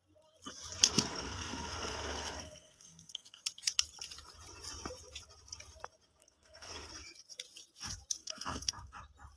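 Stiff leather sandal being handled and worked by hand with a pointed steel tool: crackling and rustling of the leather, a steady stretch of it starting about half a second in, then scattered small clicks and scrapes.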